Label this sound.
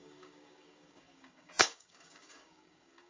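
air pistol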